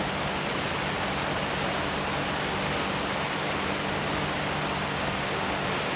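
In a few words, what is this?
wind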